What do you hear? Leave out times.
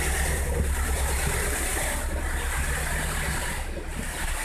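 Concrete pump running steadily.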